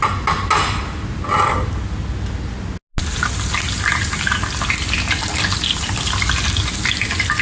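A few light knocks and clinks of kitchenware, then, after a cut, the steady crackle and sizzle of hot oil frying.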